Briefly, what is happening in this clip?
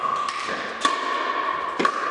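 Pickleball rally.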